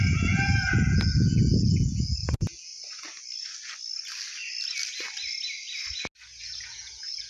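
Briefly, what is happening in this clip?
Insects chirring in a steady fast pulse.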